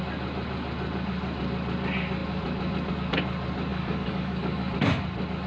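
Hitachi Zaxis 135 excavator's diesel engine idling steadily, with one sharp metallic clank about four and a half seconds in and a lighter tick a little before it, from a tool worked against the steel boom.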